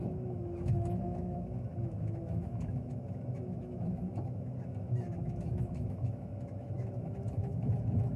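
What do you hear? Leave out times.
Wheel loader's diesel engine running steadily: a low rumble with a steady hum over it.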